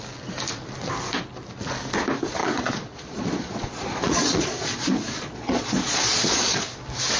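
A cardboard shipping box being handled and opened: scattered knocks and clicks from the flaps and box, with two bursts of rustling from the packaging around four and a half and six and a half seconds in.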